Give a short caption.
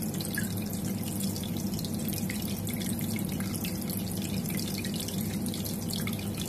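Reef aquarium water trickling and splashing steadily, with a low steady hum underneath.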